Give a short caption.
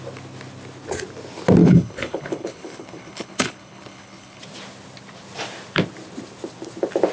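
Handling noise from polishing a leather dress shoe with a cloth: short, irregular rubbing strokes of the cloth on the leather, broken by sharp knocks as the shoe and small items are moved and set down on the desk.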